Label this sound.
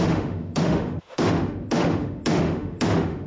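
hammer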